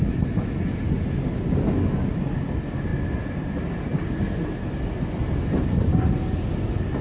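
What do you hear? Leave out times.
BR Standard Class 5MT 4-6-0 steam locomotive moving slowly under its own power: a steady low rumble.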